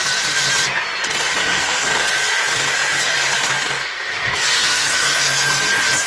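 DeWalt angle grinder with a rubber-backed sanding disc sanding the rim of a wooden wheel: a steady motor whine under a sanding hiss. The sound eases briefly twice, about a second in and again about four seconds in.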